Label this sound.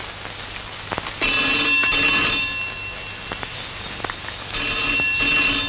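telephone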